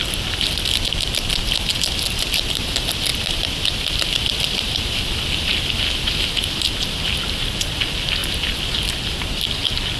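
A Eurasian beaver gnawing: a faint run of rapid, crisp clicks, about six a second, lasting a few seconds, then a few scattered clicks. A steady high hiss runs underneath.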